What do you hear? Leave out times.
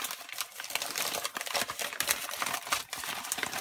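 Paper crinkling and rustling, with many small crackles, as a mug is unwrapped from newspaper and advertising-flyer paper.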